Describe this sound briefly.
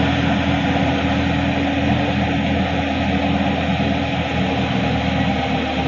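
Sonalika DI-50 RX Supreme tractor's diesel engine running steadily under load while its rotary tiller churns wet paddy mud. It grows a little fainter as the tractor moves away.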